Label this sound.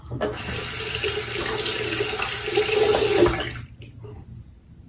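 water tap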